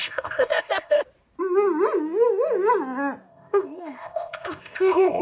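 A baby giggling and squealing in long, wavering runs of voice while a husky nuzzles and tickles him. Before that there is a sudden burst and a few short, quick cries.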